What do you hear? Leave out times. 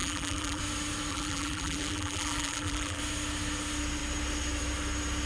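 CNC mill drilling 6AL-4V titanium with an indexable insert drill under flood coolant: a steady machine tone and low rumble over the hiss of coolant spray.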